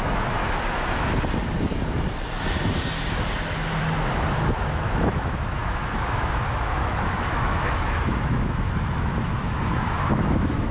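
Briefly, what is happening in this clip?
Steady road noise from a Kia Cerato driving in town traffic.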